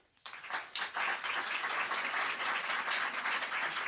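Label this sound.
audience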